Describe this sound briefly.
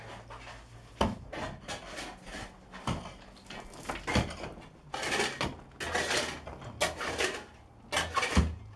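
Pickaxe digging into stony red earth.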